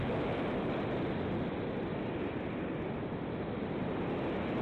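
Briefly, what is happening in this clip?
Loud, steady rush of wind over the microphone of a camera riding on a Multiplex Cularis RC glider in flight.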